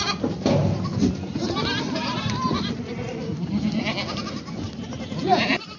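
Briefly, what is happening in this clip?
A herd of goats, nannies and young kids, bleating over one another as the kids are reunited with their mothers. Many overlapping calls come high and low.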